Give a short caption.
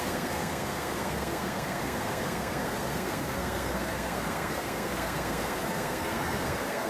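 Steady rushing of whitewater at the Eisbach standing river wave, fast river water breaking and churning.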